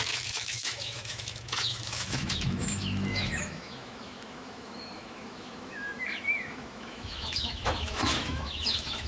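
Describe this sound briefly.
A small shovel scraping ash inside a clay tandoor, and sticks of firewood knocking and clattering as they are stacked in the pit, in an irregular run of scrapes and knocks.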